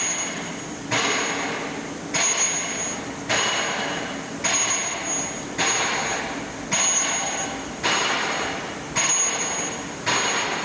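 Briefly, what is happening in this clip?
6-axis CNC pipe plasma cutting machine running as a cut starts.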